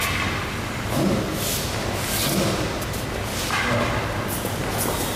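Bare feet stepping and sliding on the mat and hakama swishing as two people move through a paired wooden-sword drill, heard as a string of short hissy bursts with a few soft thuds.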